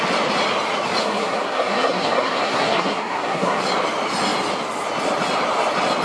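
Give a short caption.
Container flatcars of a long freight train rolling past at speed: a steady loud rumble with rapid clickety-clack of the wheels over the rails.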